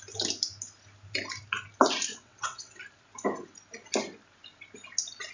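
Battered tempe slices frying in hot oil in a nonstick wok, crackling and popping irregularly, with a wooden spatula knocking and scraping against the pan as the pieces are turned.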